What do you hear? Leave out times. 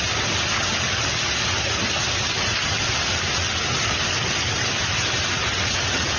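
Heavy hail and rain falling, a dense steady hiss of countless small impacts on the ground and surfaces.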